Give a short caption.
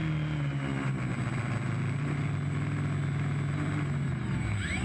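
Quadcopter's electric motors and propellers whining as heard from the camera on board.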